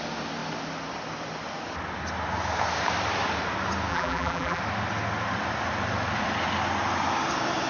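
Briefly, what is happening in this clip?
Mercedes-Benz G550 SUV driving by on a city street over steady traffic noise.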